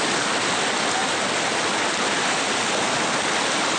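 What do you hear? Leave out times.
A raging mountain river rushing, a steady loud noise of fast whitewater.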